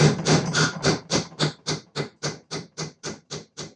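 Hammer tapping a roll pin punch against the belt grinder's electric motor, a steady run of metal-on-metal blows at about four a second that get a little lighter toward the end. This is the punch work of pulling the motor apart to replace its bearings.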